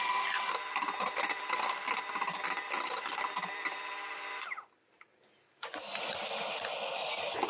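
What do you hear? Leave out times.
Electric hand mixer whipping heavy cream in a glass bowl: a steady motor whine with many small clicks from the wire beaters.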